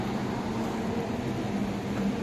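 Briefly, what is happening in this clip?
Exhaust fans of Greenheck rooftop dedicated outdoor air (energy recovery) units running steadily, blowing stale air out with a constant rush and a low hum.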